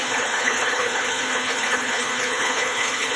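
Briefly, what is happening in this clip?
Electric blender grinder running steadily with a constant motor whine, grinding the sautéed onion, tomato and spice mixture into a paste.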